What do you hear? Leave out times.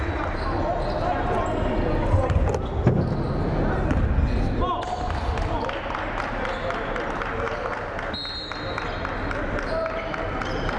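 Basketball game sounds echoing in a large gym: a ball bouncing on the hardwood floor, with players' and spectators' voices and short high squeaks mixed in.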